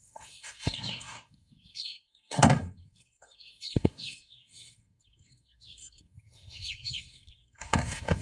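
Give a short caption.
Small birds chirping on and off, with a few sharp knocks and clicks and some handling noise.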